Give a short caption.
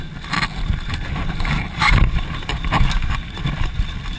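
Mountain bike ridden downhill on a dirt trail: a continuous rumble of tyres and wind on the mount, with frequent sharp clicks and knocks of chain and frame over bumps.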